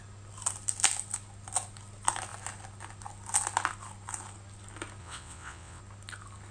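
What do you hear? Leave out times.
Close-up eating sounds.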